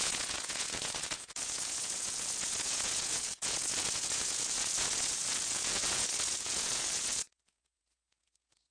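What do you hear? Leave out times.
Loud, steady static hiss, strongest at the high end.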